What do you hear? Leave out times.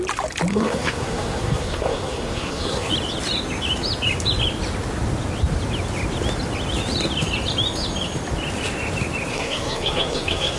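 Small birds chirping in quick high trills over a steady outdoor hiss.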